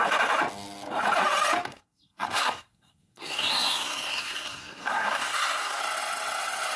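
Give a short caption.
Cordless drill turning a large Bison hole saw into a hard wooden board. It comes in several short bursts as the cut is started.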